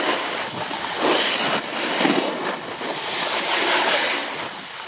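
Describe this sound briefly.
Skis carving turns down a groomed piste.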